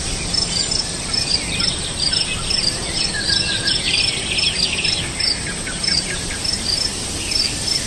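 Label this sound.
insects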